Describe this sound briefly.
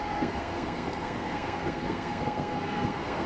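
Running noise heard inside the cabin of a JR Sobu Line Rapid electric commuter train (E217 series) travelling at speed: a steady rumble of wheels on the rails, with a steady whine running through it.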